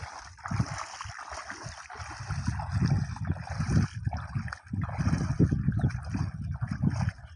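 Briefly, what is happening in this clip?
Water sloshing and splashing as a wader in chest waders walks through shallow water.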